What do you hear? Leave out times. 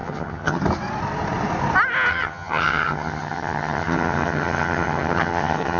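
Battery-powered Kid Trax Kia Soul ride-on toy car driving over asphalt: its motor and wheels make a steady running noise.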